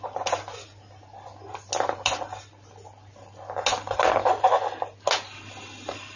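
Thin plastic packaging being cut with a utility knife and pulled apart: scattered crackles and sharp clicks in short clusters, loudest about four seconds in.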